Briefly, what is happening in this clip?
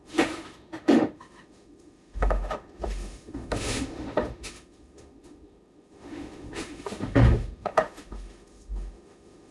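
Kitchen clatter during cooking: cupboard doors, dishes and utensils being handled and set down, a string of irregular knocks and clicks.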